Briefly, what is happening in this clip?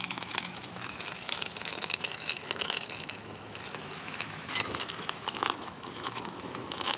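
Irregular crackling and crinkling from cooking over an open campfire: a fire flaring in a frying pan, and food and gear being handled among dry leaves, with many small clicks and rustles.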